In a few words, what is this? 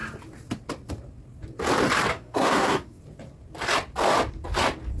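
mortar spreading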